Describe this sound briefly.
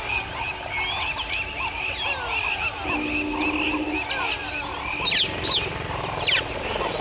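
Several wild birds calling and singing together in a morning chorus.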